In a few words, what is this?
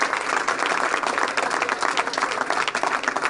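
crowd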